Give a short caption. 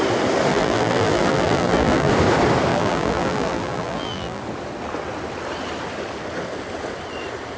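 Surf washing against a jetty, swelling into two long surges and falling back, with some wind on the microphone.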